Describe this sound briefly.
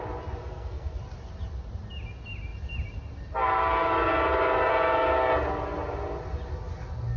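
Locomotive air horn sounding two long blasts, several tones together as a chord.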